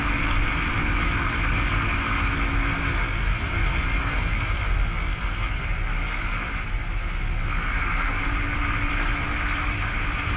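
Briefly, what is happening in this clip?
Royal Enfield Thunderbird's single-cylinder engine running as the motorcycle rides along, under a steady low rumble of wind on the action camera's microphone. There are two brief knocks.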